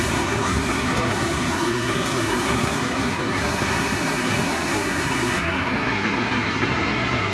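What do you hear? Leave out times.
Biological safety cabinet's blower running with a steady hum. Over it.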